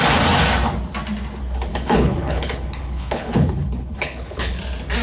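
Knocks and clicks of a washing machine's plastic lid and parts being handled, after a rush of water being poured in for about a second at the start.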